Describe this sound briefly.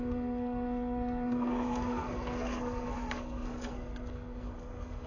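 Steady hum of the MN82 RC truck's small electric motor, growing fainter as the truck moves away, with scattered light crackles.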